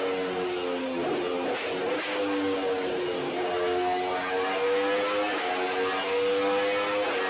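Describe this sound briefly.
Aprilia sportbike engine on a motorcycle dynamometer, breathing through an Akrapovič exhaust at wide-open throttle under load.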